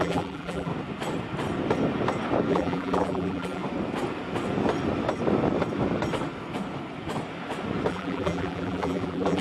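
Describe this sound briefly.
Railway passenger coaches rolling past slowly, their wheels clacking over rail joints and pointwork in a fast, uneven run of clicks.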